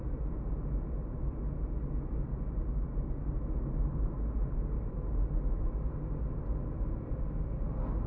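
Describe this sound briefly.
Car driving along an asphalt road, heard from inside the cabin: a steady low rumble of tyres and engine.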